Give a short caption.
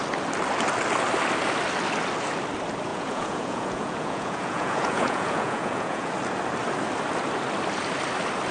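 Ocean surf breaking on a stony shore.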